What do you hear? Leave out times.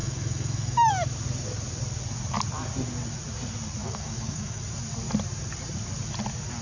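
Steady high-pitched insect drone over a low steady hum.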